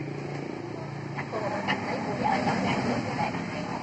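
Indistinct talking over a low steady hum, the voices coming in after about a second and a half.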